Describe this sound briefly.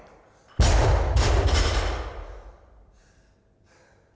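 A loaded barbell with bumper plates dropped to the floor after a clean.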